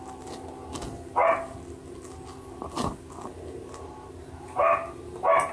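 Three short, faint yelp-like sounds: one about one and a half seconds in, then two close together near the end, over a faint steady hum.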